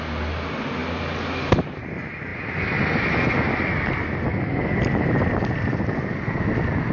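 Wind buffeting the microphone of a camera carried on a moving bicycle, with a sharp knock about one and a half seconds in. A steady, slightly falling high whine joins about two and a half seconds in.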